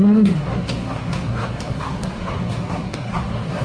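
Eating sounds at the table: scattered soft clicks of chewing and chopsticks against plates, after a brief hummed voice sound in the first half second.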